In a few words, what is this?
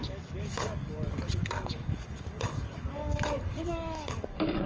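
pickleball paddle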